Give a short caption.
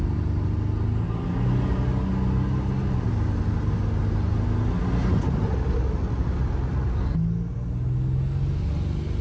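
Buick Grand National's turbocharged 3.8-litre V6 accelerating, heard from inside the cabin.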